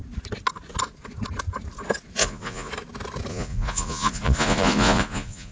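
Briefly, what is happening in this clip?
Brass compression fittings and isolation valves being fitted onto copper pipe: irregular sharp metallic clicks and clinks as the fittings are handled and a pair of grips knocks against the nuts.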